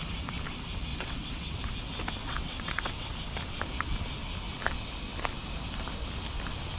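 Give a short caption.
Summer cicadas buzzing in a steady chorus with a fast, even pulse, over a low rumble, with light, scattered ticks that fit footsteps on pavement.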